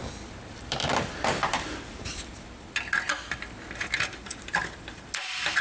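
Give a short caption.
Irregular metallic clicks, clinks and taps of a hand tool working sheet metal in a car's engine bay.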